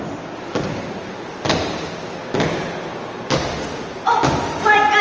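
Slow footsteps on a wooden stage floor, one heavy step about every second. About four seconds in, a voice starts on held, steady notes, like singing or humming.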